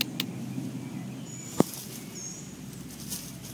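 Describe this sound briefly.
Armadillo rooting through grass and leaf litter: faint rustling and scratching.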